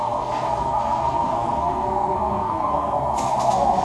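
Sheets of paper rustling as they are handled, with a brief burst of crinkling near the end, over a steady mid-pitched background noise.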